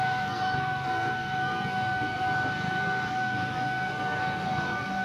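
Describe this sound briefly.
Railroad crossing warning alarm sounding one steady, unbroken tone, over the low noise of waiting motorcycle engines.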